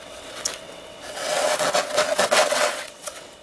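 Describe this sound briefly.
Soft, powdery freezer frost crunching in irregular crisp crackles and crunches.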